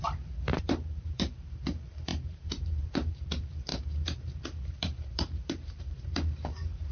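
Hands shaping a ball of naan dough, patting and slapping it between the palms in a quick even rhythm of about two to three pats a second, one sharper slap about half a second in, over a low steady hum.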